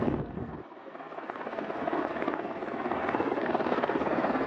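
Formation of helicopters flying overhead, their rotors making a steady thrum. The sound dips about a second in, losing its low end, then builds back up.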